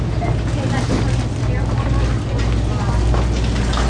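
Shop ambience: a steady low hum with faint, indistinct voices and small clatters.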